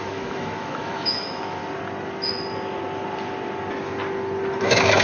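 Steady hum of a fast-food restaurant's machinery with two short high beeps, then near the end a loud clattering rush as a self-serve soda fountain dispenses into a paper cup.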